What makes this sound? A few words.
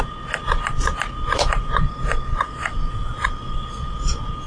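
clicks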